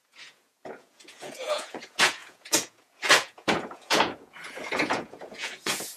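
A run of knocks and thumps from a heavy wooden panel door being handled and swung on its hinges, starting about a second in and coming roughly twice a second.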